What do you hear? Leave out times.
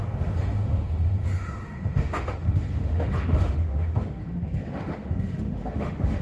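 Hakodate City streetcar running along its track, heard from inside the car.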